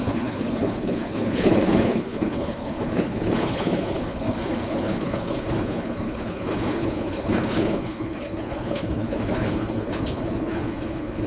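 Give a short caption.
A tram running along the track: steady rolling noise broken by short clicks and knocks from the wheels.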